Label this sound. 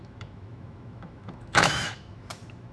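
cordless drill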